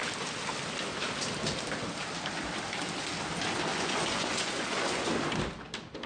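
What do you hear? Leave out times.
Hailstorm.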